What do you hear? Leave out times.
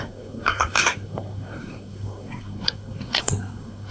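About a dozen sharp clicks of a computer mouse and keyboard keys, at irregular intervals, over a faint steady hum.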